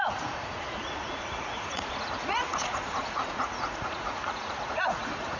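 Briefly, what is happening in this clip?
A small dog giving short, high barks and yelps now and then.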